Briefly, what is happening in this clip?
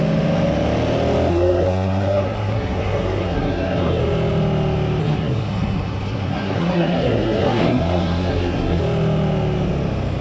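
KTM 1290 Super Duke R's V-twin engine under a rider at speed, revving up and dropping back again and again as it accelerates and rolls off.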